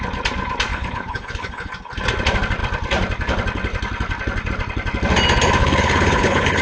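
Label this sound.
sawmill engine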